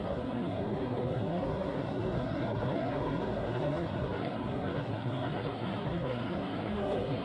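Distant, steady drone of an ANA Bombardier Dash 8-400's twin turboprop engines as the aircraft moves along the runway, with a faint tone rising slightly around the middle.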